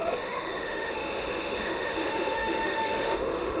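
Wire feed motor of a YesWelder Flux 135 welder running while the gun trigger is held, pushing flux core wire out through the gun at a drive-roll tension that is still a little loose. A steady whine that rises slightly about half a second in and cuts off suddenly a little after three seconds in.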